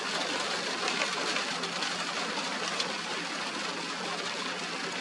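Steady hiss of heavy rain falling, even and unbroken.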